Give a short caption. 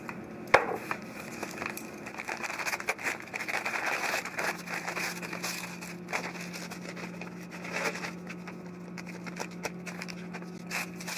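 A paper mailer envelope being torn open and its packing rustled and crinkled by hand.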